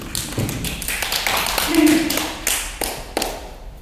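Scattered applause from a small audience: a few pairs of hands clapping, thinning out near the end, with a brief voice in the middle.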